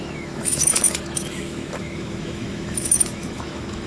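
Metal tag and ring on a puppy's collar jingling in two brief bursts as it moves its head, about a second in and again near the end, over a steady low hum.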